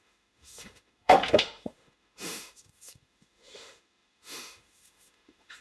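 Two sharp chopping strikes of an edged tool into a silver maple log chunk, the first the loudest, about one and a half seconds in, followed by a few softer short scraping or breathing-like noises as the wood is worked. The wood is not splitting easily.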